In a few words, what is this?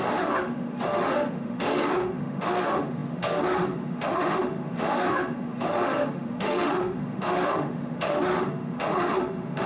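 hand file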